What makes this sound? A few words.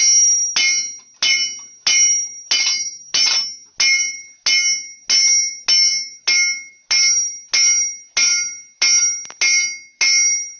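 hammer and anvil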